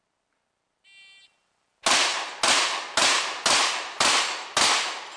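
A shot timer beeps once, then a semi-automatic 12-gauge shotgun, a Mossberg 930 SPX, fires six rapid shots about half a second apart at a steel plate rack, each shot trailing off in a short echo.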